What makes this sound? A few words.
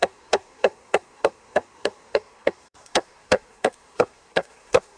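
cleaver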